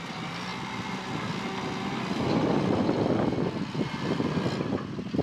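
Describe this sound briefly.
Kubota tractor's diesel engine running steadily under load as it pulls a disc plough through the soil.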